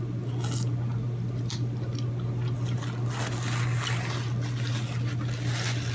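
Close-up eating sounds: wet chewing and mouth smacks on sauce-coated seafood, with a few sharp clicks, over a steady low hum.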